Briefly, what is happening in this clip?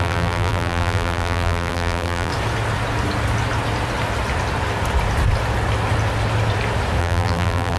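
Steady rain falling: an even hiss of many drops, with single drops standing out. A low hum comes and goes underneath, and there are a few short louder thuds now and then.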